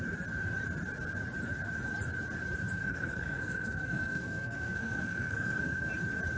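A steady high-pitched tone, one constant pitch without a break, over a low background hiss and rumble from the audio feed.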